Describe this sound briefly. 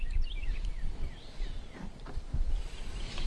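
Wind rumbling on the microphone over open water.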